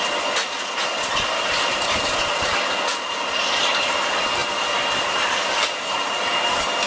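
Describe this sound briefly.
Steady rushing noise aboard a car ferry, with a thin high whine held throughout and scattered light clicks.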